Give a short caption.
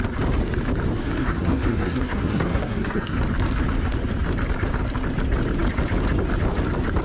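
Mountain bike riding fast down a dry dirt trail: a steady rush of wind on the camera's microphone and tyre noise on the dirt, with frequent small rattles and knocks from the bike over the bumps.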